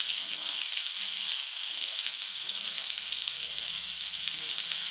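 Stuffed okra shallow-frying in oil on a hot flat griddle pan: a steady sizzling hiss.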